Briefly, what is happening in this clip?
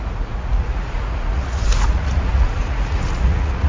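Steady low rumble of wind on the microphone.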